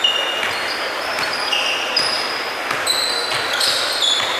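Basketball sneakers squeaking on a hardwood gym floor, many short high squeaks, with a basketball bounced on the floor a few times in the second half.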